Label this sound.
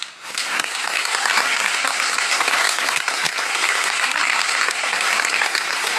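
applause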